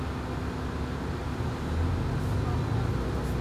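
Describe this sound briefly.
City bus heard from inside the cabin.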